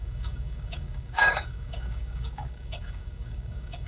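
One sharp metallic clink about one and a half seconds in, with a brief ring: a small metal clock part or tool being handled.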